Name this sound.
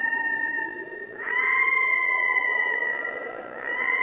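animal call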